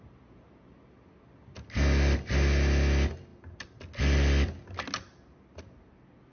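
Industrial single-needle sewing machine running at speed in three short bursts, starting about two seconds in, with a few light clicks between and after the bursts.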